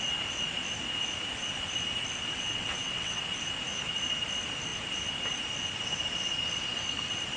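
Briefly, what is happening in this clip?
Tropical rainforest insects calling: one steady high-pitched drone.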